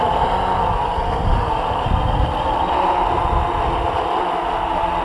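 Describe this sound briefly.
AEE AP10 Pro quadcopter's motors and propellers buzzing steadily as it hovers and flies low nearby.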